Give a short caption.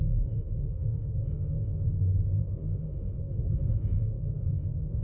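Steady rumble and hum of a gondola cabin running on its haul rope, heard from inside the cabin.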